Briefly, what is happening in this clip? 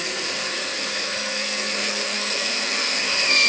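Handheld electric drill with a wood bit boring a screw hole into a cross-country ski.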